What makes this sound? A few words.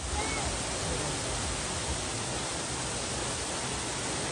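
waterfall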